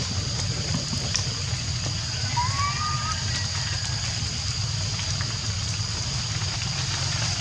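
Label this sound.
ambience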